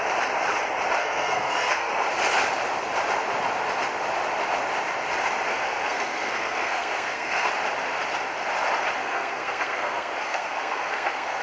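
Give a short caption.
Meter-gauge passenger train coaches rolling away on the track.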